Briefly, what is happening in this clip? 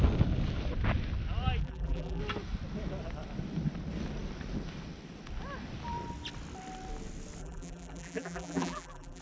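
Wind rushing over an action camera's microphone while skiing downhill, mixed with the hiss and scrape of skis sliding on snow.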